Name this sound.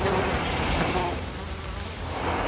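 insect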